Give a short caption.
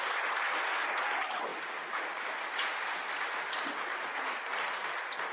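Loud applause.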